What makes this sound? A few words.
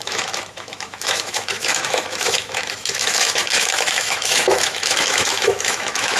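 plastic bag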